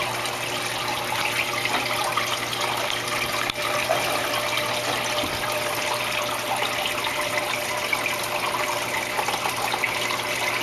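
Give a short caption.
Steady running, splashing water from an aquarium's filter return, with a faint low hum underneath.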